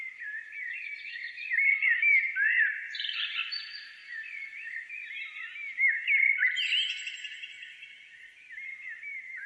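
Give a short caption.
Songbirds singing.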